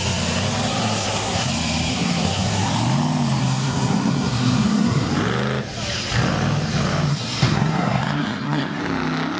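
Mega mud truck's engine revving hard under throttle, its pitch climbing and falling over and over, with quicker, sharper rev swings in the second half.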